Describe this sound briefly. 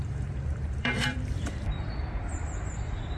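Food being served outdoors from big pots over wood fires.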